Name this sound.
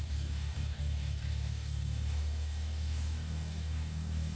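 engine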